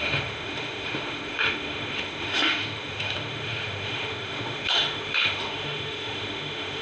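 A hand mixing chopped onion and herbs into coarse-ground rice-and-dal vada batter in a stainless steel bowl: faint mixing sounds with four short sharp clicks against the steel, the two loudest about half a second apart past the middle.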